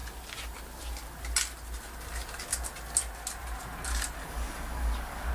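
Small dogs' claws clicking irregularly on a hard concrete floor as they move about, with two sharper clicks about one and a half and three seconds in. A steady low rumble runs underneath.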